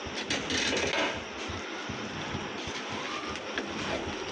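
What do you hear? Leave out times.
A spoon knocking and scraping against a non-stick wok as spice-coated chicken pieces are stirred.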